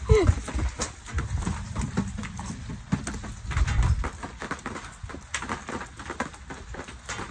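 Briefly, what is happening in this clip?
Scattered raindrops tapping irregularly as a thunderstorm dies down.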